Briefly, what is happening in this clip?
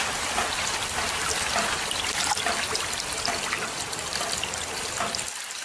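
Steady rain falling as a hiss of patter and trickling water.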